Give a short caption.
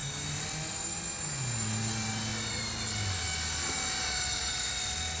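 E-flite Blade CP Pro 2 electric collective-pitch RC helicopter in flight: a steady high motor and gear whine with rotor noise. Its pitch rises and falls a few times as it is put through manoeuvres.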